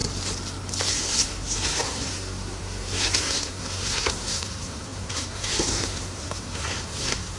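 Red silicone spatula folding whipped egg whites into almond-flour batter, scraping and swishing against the sides of a stainless steel bowl in soft strokes about once a second.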